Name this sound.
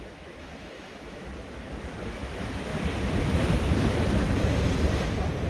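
waves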